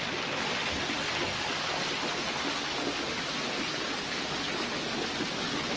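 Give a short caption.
Water rushing steadily down a stone-cut channel, a constant even rush with no breaks.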